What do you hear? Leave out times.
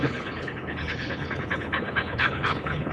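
A dog panting steadily close by, a quick run of short breaths.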